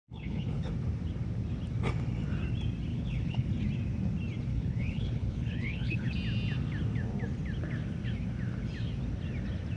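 Birds chirping and calling over a steady low rumble of outdoor background noise, with a quick run of repeated short chirps in the middle.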